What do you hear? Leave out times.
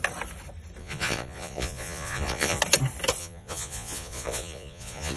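Rustling and light clicking of wiring-harness cables and plastic connectors being handled and pushed through a car's dashboard cavity.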